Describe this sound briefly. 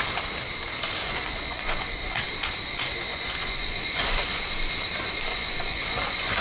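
Insects droning in steady high tones, crickets or cicadas.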